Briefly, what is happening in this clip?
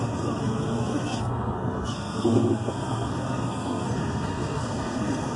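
Rinse water from an evaporator coil wash pouring in a stream out of a rooftop unit's condensate drain and splashing onto the roof, a steady rushing sound.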